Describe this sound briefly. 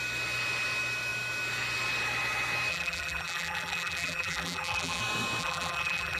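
Heat gun blowing hot air over the top of a soy candle to remelt the frosted wax surface: a steady rush of air with a high whine.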